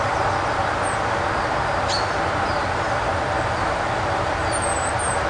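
Steady outdoor background noise with a few faint, high bird chirps scattered through it, one sharp click about two seconds in, and a short run of higher chirps near the end.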